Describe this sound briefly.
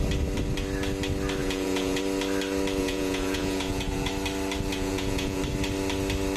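Portable milking machine running while milking a cow: the vacuum pump's electric motor hums steadily, with a rapid, regular clicking over it.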